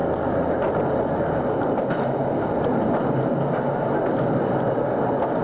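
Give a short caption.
Diesel railcar running on jointed track, heard from the cab: steady running noise with wheel clicks over the rail joints.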